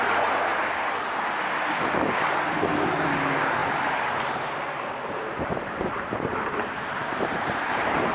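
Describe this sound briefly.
Steady stream of cars and trucks passing close by on a busy multi-lane bridge roadway.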